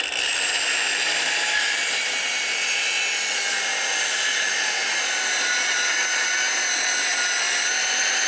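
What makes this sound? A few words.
circular saw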